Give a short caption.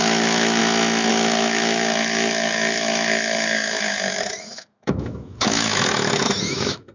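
Cordless power tool spinning an 18 mm socket to remove the passenger seat's mounting bolts, in four separate runs with short pauses between: the first and last runs are the longest.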